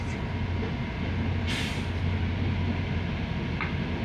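Steady low rumble and hum of a GO Transit train rolling slowly, heard from inside the passenger coach, with a short burst of hiss about two seconds in.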